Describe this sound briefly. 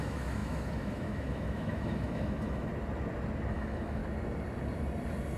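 Norfolk Southern diesel locomotives, a GE Dash 9-40CW leading, rolling slowly past at close range as light power, engines running with a steady rumble.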